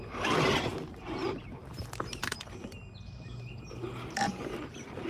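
Electric motor and geared drivetrain of an SCX10 II-type RC rock crawler whirring in uneven bursts as it crawls on rock, loudest about half a second in, with a single sharp click later on.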